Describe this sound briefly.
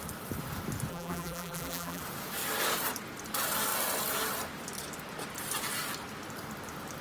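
Pressure washer spraying water onto a pickup truck's body, a steady hiss of spray.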